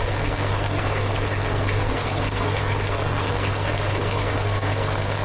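Pot of egusi soup simmering on a gas hob: a faint, steady hiss, with a low hum underneath and a few tiny ticks.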